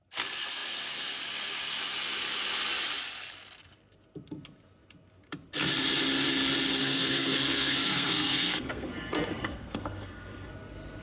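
Power ratchet running in two steady bursts of about three seconds each, spinning out the engine-mount bracket bolts. A sharp metallic click follows about a second after the second burst.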